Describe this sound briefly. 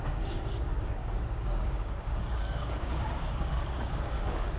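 TNSTC bus's diesel engine and road noise heard from inside the cabin while the bus drives along: a steady, loud rumble.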